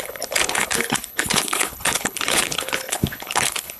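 A dog rummaging with its head in a Cracker Jack package: the packaging crinkling and rustling in quick, irregular crackles.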